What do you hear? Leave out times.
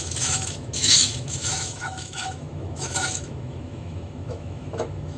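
Freshly dry-roasted whole spices (coriander and fennel seeds, dried red chillies, cardamom pods) stirred in a non-stick frying pan with a silicone spatula: a run of irregular scraping and rattling strokes.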